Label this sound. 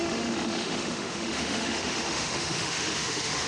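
freight train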